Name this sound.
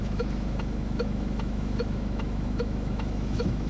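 turn signal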